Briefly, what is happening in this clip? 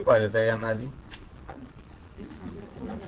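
A cricket chirping in a steady, high, evenly pulsed trill.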